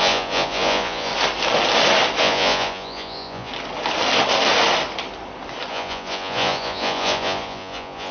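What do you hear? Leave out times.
Fiberglass insulation batts rustling and scraping as they are cut on the floor and pushed into the wall cavities between the studs.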